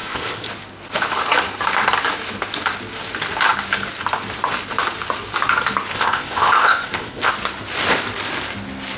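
Makeup products and their plastic packaging being handled on a table: a run of small clicks, clacks and rattles, starting about a second in.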